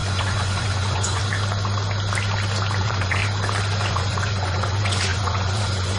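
Mashed-potato patties frying in hot oil in a pan: a steady sizzle full of small scattered crackles and pops, over a constant low hum.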